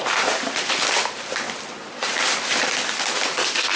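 Rustling and crinkling of packaging being handled: irregular crackly rustles with small clicks, sparse at first and busier from about halfway through.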